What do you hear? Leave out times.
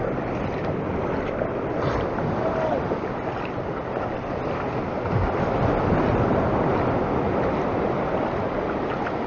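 Ocean surf breaking and washing up the shore: a steady rush of waves that swells louder a few times.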